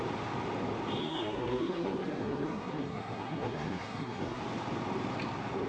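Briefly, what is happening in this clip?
Steady motorcycle riding noise: engine running with road and wind rumble, picked up through a handlebar-mounted action camera.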